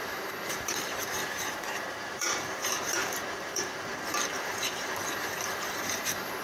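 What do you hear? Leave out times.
Metal spoon stirring a thick paste and stock in a stainless steel saucepan, with irregular clinks and scrapes against the pan.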